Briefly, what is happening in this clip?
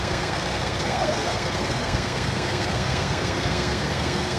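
A USMC six-wheel cargo truck's diesel engine idling and creeping forward, with Humvee engines behind it: a steady engine drone with a constant low hum.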